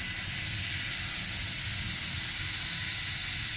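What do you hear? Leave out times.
Amada ENSIS 3015AJ fiber laser cutting machine working sheet metal: a steady machine hum.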